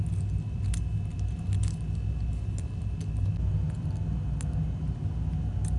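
Scattered light clicks and small jingles as a kitten bats at a hanging glass Christmas bauble on a string, a handful of times, over a low steady rumble.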